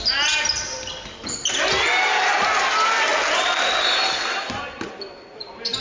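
Basketball game sound on a hardwood court: the ball bouncing a few times, with players' and spectators' voices.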